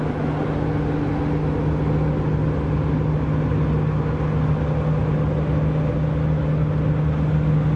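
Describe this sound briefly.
New Holland combine harvesters running under load while threshing barley: a steady, loud drone of diesel engines and threshing machinery with a strong low hum.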